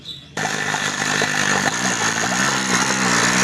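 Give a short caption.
Homemade fish tank pump's small electric motor running in three spells.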